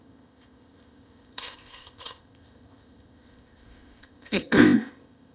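A person clears their throat with a short, double cough-like sound near the end. Before it come two brief, light clatters.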